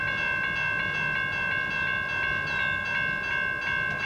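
Railroad grade-crossing bell ringing rapidly, about three strikes a second, over the low rumble of a freight train's last boxcars rolling past.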